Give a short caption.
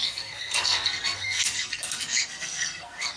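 Asian palm civets in a wire cage giving repeated high-pitched, wavering squealing calls, with a few sharp knocks.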